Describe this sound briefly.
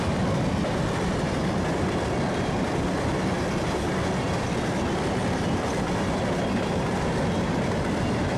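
Loud, steady noise of a freight train's steel covered hopper cars rolling past, their wheels running on the rails.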